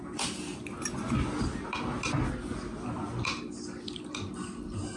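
Metal chopsticks and a spoon clicking against a ceramic bowl of noodle soup, a few sharp separate taps spread out, with soft chewing sounds between them.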